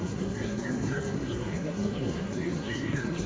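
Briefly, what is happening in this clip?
A bird calling.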